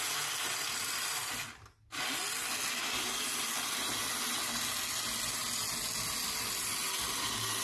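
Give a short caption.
A battery-operated 1950s Line-Mar tin toy television truck running, its small electric motor and gears giving a steady whir over a low hum as they drive the wheels and the rotating cameramen.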